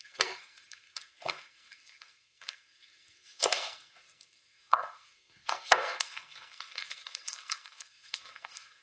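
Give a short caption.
Kale being stripped from its stems by hand: scattered tearing and handling sounds.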